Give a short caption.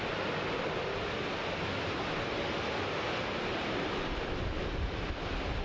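Loud, steady rushing noise from the Cartavio sugar factory, carrying across the town streets.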